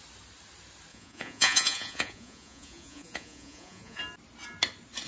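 Steel perforated skimmer scraping and clinking against an iron kadai as sevu sticks are lifted out of the frying oil: a cluster of clatters about one and a half seconds in, then several single sharp clinks. A steady sizzle of frying runs underneath.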